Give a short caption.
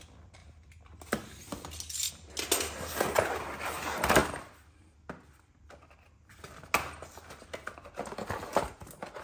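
Cardboard box of a TV wall mount being opened and unpacked by hand: flaps and cardboard inserts rustling and scraping, with several sharp knocks and small clatters as parts are lifted out and set down on a wooden floor.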